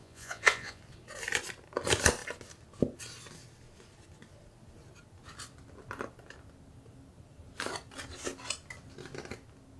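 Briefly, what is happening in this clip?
A glossy photo print being worked by hand, giving short, sharp paper rasps and crackles in two spells.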